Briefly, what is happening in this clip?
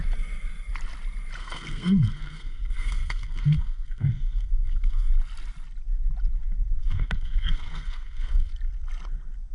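Lake water splashing and sloshing around a camera held at the waterline as a diver moves about and handles a swim fin, with sharp small splashes and a steady low rumble underneath.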